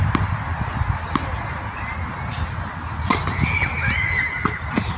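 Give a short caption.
Tennis serve.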